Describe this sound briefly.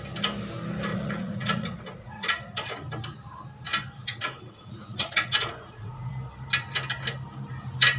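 Hand ratchet wrench clicking in quick runs of strokes as a bolt is turned on a Subaru's front suspension at the lower control arm and ball joint.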